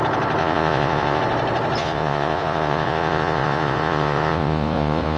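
Lorry's diesel engine running, heard from inside the cab: a steady engine note whose upper part drops away about four seconds in.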